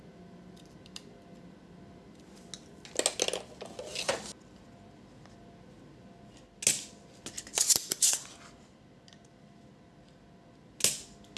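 Spring-loaded solder sucker (goot GS-100 desoldering pump) being cocked and fired several times, its plunger snapping back with sharp clacks, in three groups of bursts, while solder is pulled from a diode's leads on a circuit board.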